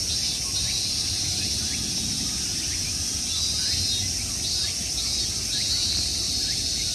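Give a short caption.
Summer insect chorus: a steady high-pitched buzzing.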